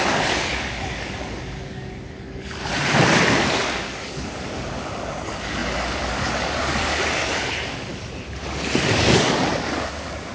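Small waves washing onto a sandy beach, with wind on the microphone; the sound swells twice, about two and a half and eight and a half seconds in.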